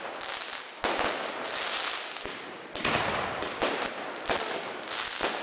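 Fireworks going off close by. A sharp bang about a second in and another at three seconds are each followed by a hissing rush that fades, then comes a run of quick pops and crackles.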